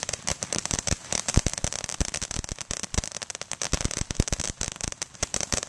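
Ground fountain firework (the "Main Squeeze") spraying sparks: a steady high hiss with dense, rapid crackling pops.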